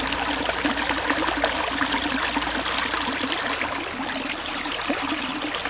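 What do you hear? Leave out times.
Fountain water running steadily along a stone channel and splashing down a small step.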